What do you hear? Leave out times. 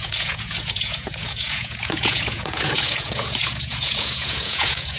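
Irregular sloshing, splashing and squelching of wading through shallow muddy stream water and deep, sucking mud.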